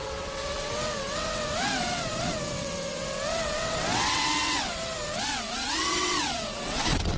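Electric motors and propellers of a small FPV quadcopter whining loudly, their pitch rising and falling again and again with throttle changes. Near the end there is a brief rough rumble.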